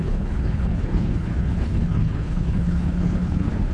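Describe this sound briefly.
Steady low rumble of city road traffic, with engines of nearby vehicles running and passing.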